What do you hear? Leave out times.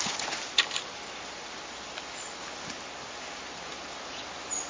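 Red squirrel feeding on nuts and seeds: faint, scattered clicks and crackles, with a few brief, high bird chips.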